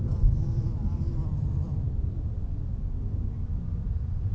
Soundscapes > Nature
Bees on lavender in the summer
The recorder was placed next to a row of lavender in a sunny garden on a hot day. Bees coming and going and the low rumble of a distant aeroplane can be heard.
bee, bees, buzzing, field-recording, garden, lavender, summer